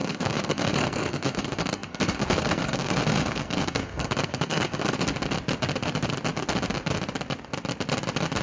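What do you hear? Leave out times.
Barrage of aerial firework shells bursting in quick succession, a dense, continuous run of bangs and crackle.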